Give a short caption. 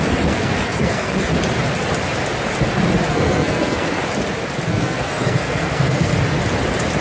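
Heavy rain pouring down with a dense, steady hiss.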